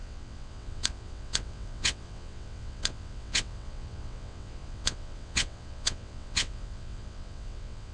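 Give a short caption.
Computer mouse clicking.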